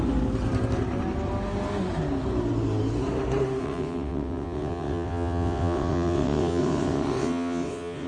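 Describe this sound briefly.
Historic single-seater racing cars driving out of the pit lane one after another, their engines revving and passing close by, loud throughout. The engine pitch rises and falls repeatedly as each car accelerates away.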